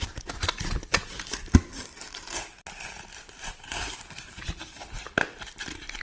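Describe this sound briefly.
A toothbrush's plastic blister pack crinkling and crackling as it is handled and torn open, with irregular sharp clicks and snaps throughout.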